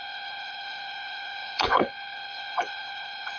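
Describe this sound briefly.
Seasoning container and salmon package being handled.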